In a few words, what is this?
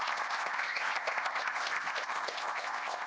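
applause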